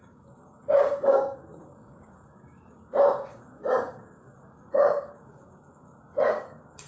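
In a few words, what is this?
dog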